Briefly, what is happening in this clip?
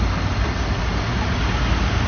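Steady street-traffic rumble as a Toden Arakawa Line tram pulls away along its track, receding into the distance.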